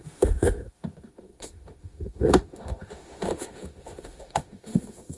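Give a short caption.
Hands handling a cardboard cake box: scattered clicks, taps and rustling of cardboard, paper and string as the tie is undone and the lid opened, with a few sharper knocks.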